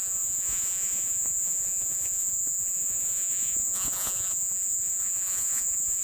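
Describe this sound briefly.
Steady high-pitched insect chorus from the surrounding forest, with scattered rustles and clicks of dry leaves and soil being handled as a snare is covered.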